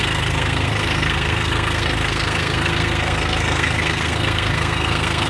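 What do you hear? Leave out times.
Outrigger bangka boat's engine running steadily while the boat is under way, an even drone with no change in pace.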